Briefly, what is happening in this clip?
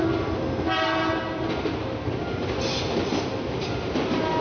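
Electric commuter train passing over a level crossing.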